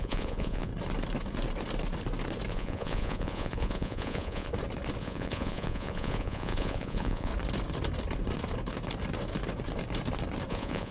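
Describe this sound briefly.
Rain falling on window glass: many small drop hits merging into a steady, even patter with a low rumble underneath.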